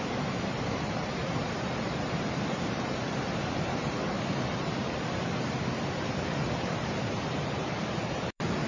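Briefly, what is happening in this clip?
Brown floodwater rushing through a flooded street and along a railway line, a steady, dense rushing noise.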